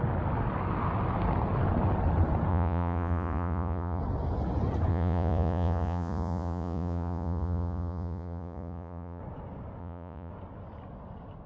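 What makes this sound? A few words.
car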